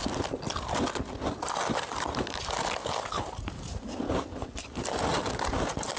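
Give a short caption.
Close-miked chewing of powdery freezer frost: dense, continuous crunching and crackling.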